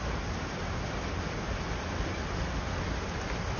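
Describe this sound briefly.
Steady thunderstorm rain falling, an even hiss with a few faint ticks of single drops landing close.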